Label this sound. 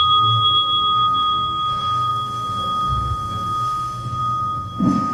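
bell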